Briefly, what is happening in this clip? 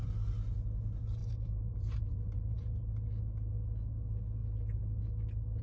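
Steady low hum of a car's engine idling, heard inside the cabin, with scattered soft clicks of chewing and handling a foam takeout box.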